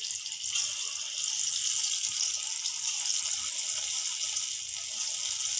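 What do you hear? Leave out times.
Palm-fruit fritter batter sizzling as it deep-fries in hot oil.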